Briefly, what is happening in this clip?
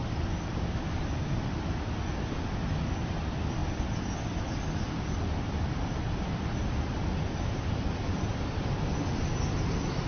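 Steady rushing outdoor noise.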